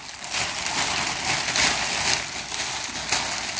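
Thin plastic bag rustling and crinkling as it is handled and pulled away, an uneven scratchy rustle.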